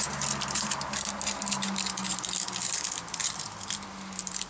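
Aluminum foil crinkling and crackling in irregular little bursts as fingers pinch and fold it closed around the end of a small foil match rocket, over a steady low hum.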